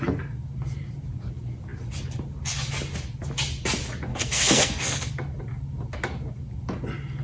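Soft handling noises: scattered light clicks, rustles and a short scrape as a plastic kayak hull and its wiring are handled, over a steady low hum.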